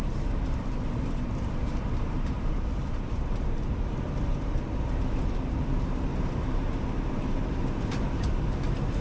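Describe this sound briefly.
A car driving steadily at road speed, heard from inside the cabin: an even, low rumble of tyres on asphalt and engine hum with no sharp events.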